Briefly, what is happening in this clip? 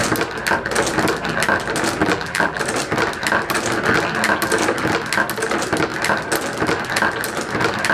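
Glass marbles rolling down a marble run of wooden blocks and plastic channels and dropping into stacking tubes: a dense, unbroken stream of small clicks and clacks.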